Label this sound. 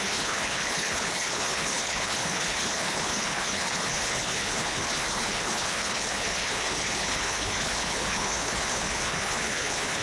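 rain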